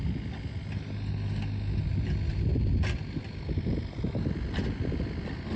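Mini excavator's diesel engine running steadily with a low hum, with wind buffeting the microphone and a single sharp click about three seconds in.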